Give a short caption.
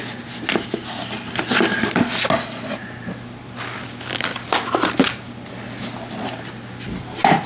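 A cardboard trading-card box being worked open by hand: irregular scrapes, taps and rustles as the lid and seal are pried and slit.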